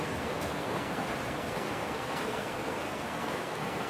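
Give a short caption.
Steady rain falling, an even hiss throughout.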